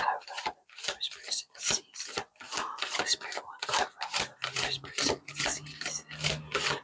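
A deck of tarot cards shuffled by hand, the cards slapping against each other in quick, irregular clicks, about four a second.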